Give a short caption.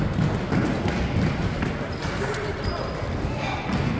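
A basketball bouncing on a hardwood gym floor among scattered thumps of play, with background voices of players and spectators, echoing in a large gym.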